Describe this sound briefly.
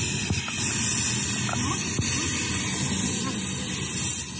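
Oxy-fuel gas torch flame hissing steadily as it heats a spot on a steel truck chassis rail.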